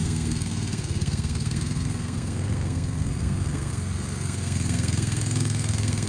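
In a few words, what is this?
lawn mower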